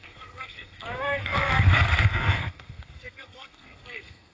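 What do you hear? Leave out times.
Drawn-out, muffled vocal cries from a man buried under avalanche snow, with dull thuds and scraping of snow being dug away close to the microphone.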